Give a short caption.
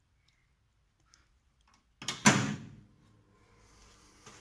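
Loud clunks of an electric pump's control panel being switched on.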